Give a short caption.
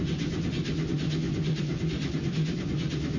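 Steady running noise inside the cab of the 1910 Swedish State Railways E2 steam locomotive no. 1040: a constant low hum and rumble with a fast, even clatter over it.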